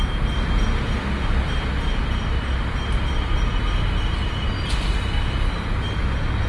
Holy Trinity Cathedral, Shanghai - Sitting in the park
Traffic Sound, Bell sounds, Riding a bicycle bell sounds are everywhere to pick up messages can be recovered, Binaural recording, Zoom H6+ Soundman OKM II
Shanghai, China, 25 November, 15:43